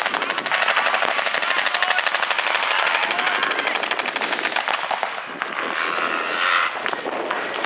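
Paintball markers firing in rapid streams, many shots a second, which thin out to scattered shots about five seconds in.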